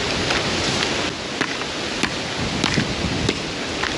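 Machete chopping into a coconut braced against a palm trunk, four sharp strikes about 0.6 s apart in the second half, as the nut is hacked open.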